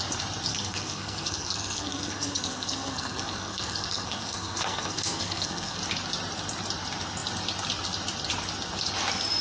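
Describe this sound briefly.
Batter-coated potato slices (aloo pakora) deep-frying in hot oil: a steady sizzle with scattered sharp crackles and pops.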